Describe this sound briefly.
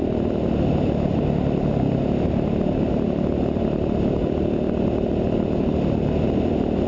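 Dual-sport motorcycle engine running steadily under throttle, its pitch shifting a little, with tyre and gravel noise from a rough dirt road.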